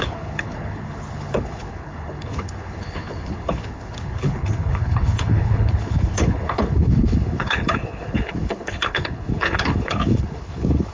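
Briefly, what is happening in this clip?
Metal upper motor mount bracket and bolts being handled and fitted by gloved hands.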